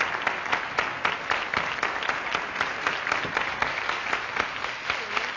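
Studio audience applauding, many hands clapping steadily with sharper individual claps standing out throughout.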